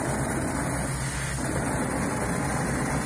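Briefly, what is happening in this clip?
Shotcrete rig spraying concrete onto a rock face: a steady engine hum under a loud rushing hiss from the nozzle.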